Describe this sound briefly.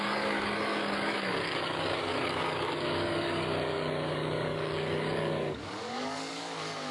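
Mud-racing trucks' engines running hard at high revs while the trucks drive through a mud pit.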